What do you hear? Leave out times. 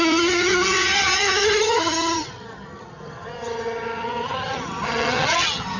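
Small two-stroke nitro engine of a Traxxas Revo 3.3 RC monster truck running hard, its pitch climbing as it accelerates.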